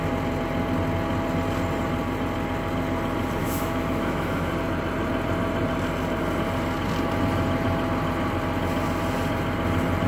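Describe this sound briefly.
John Deere tractor's diesel engine running steadily at constant speed while pulling a feed wagon, a continuous hum with several held tones.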